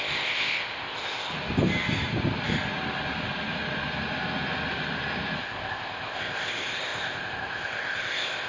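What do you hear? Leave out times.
Pillar drill press running and its twist bit cutting holes in a metal plate: a steady grinding noise with a shrill edge.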